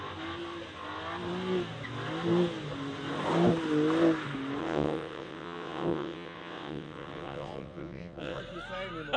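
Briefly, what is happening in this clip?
BMW M4 Competition's twin-turbo 3.0-litre inline-six revving up and down over and over as the car is held in a drift on a wet skid pan.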